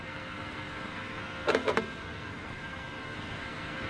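Steady room hum, broken about two seconds in by a brief double clack of hands handling the grinder's handle controls.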